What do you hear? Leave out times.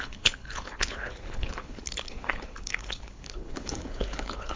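Close-miked chewing and biting on braised crayfish, with many sharp clicks and crunches as the shells are cracked and pulled apart by hand.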